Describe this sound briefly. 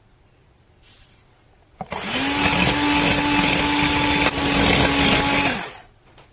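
Polaris electric hand mixer whirring as its beaters whip eggs into a foam in a glass bowl, in four runs separated by short silences.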